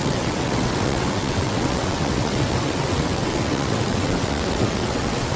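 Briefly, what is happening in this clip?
Steady rush of a large waterfall in heavy flow, swollen with muddy rain runoff.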